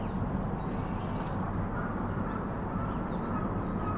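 Birds calling: one short, high, arched call about a second in, then a faint, level, held note through the last two seconds, over a steady low background rumble.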